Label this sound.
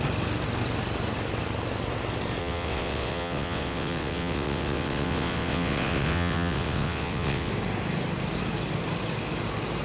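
engine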